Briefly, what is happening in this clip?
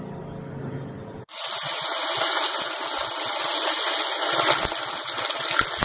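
Marinated fish frying in hot oil.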